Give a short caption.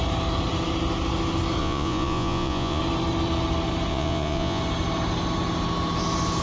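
Freightliner roll-off truck's diesel engine running steadily, driving the hydraulic hoist as a loaded dumpster is pulled up onto the bed, with a steady whine over the engine drone.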